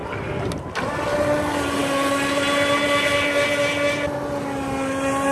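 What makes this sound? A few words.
RC boat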